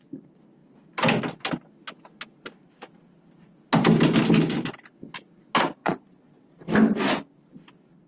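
Handling noises: a run of short rustling, clattering bursts as objects are moved and set down, the longest about four seconds in.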